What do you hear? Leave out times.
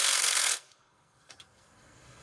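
Cordless impact driver hammering as it drives a 3/8 bolt down tight, in two bursts with a brief pause between them.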